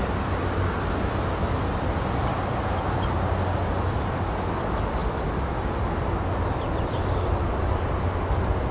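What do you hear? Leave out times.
Steady low rumble with a hiss: outdoor background noise.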